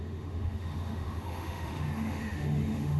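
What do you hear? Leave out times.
Chiltern Railways Class 168 diesel multiple unit pulling out under power: a low diesel engine drone.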